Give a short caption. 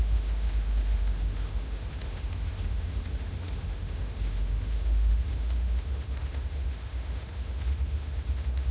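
Low, wavering rumble of diesel locomotives, GP60s, out of sight, under a steady hiss of falling rain.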